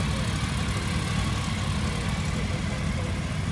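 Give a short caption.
Motorcycle engine idling with a steady low rumble, with people talking in the background.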